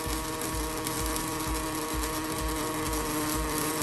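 Robotic gas-shielded wire (MIG/MAG) welding arc buzzing steadily and throwing spatter, with a low pulse about twice a second.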